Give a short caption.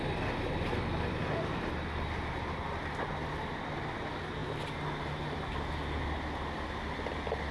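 Busy narrow-street ambience: motor scooter engines and traffic running by with a steady low hum, under a background of people's voices.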